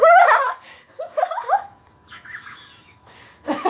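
Bursts of high-pitched laughter, several short fits of rapid pulsing giggles, with a sharp knock right at the start.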